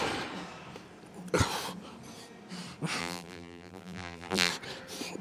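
A man breathing hard, with short forceful exhales about every second and a half as he strains through the last reps of a heavy dumbbell set.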